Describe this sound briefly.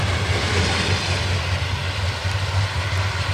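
Passenger train running away along the track: a steady low rumble with a hiss above it, slowly fading as it recedes.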